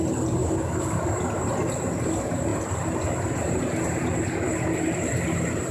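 Water washing along the hull of a small electric boat under way, with a low steady hum beneath it.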